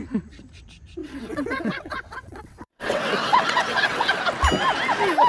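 Giggling and laughter in short bursts. About two and a half seconds in, it cuts abruptly to a louder, noisy stretch with a wavering high voice or tune over it.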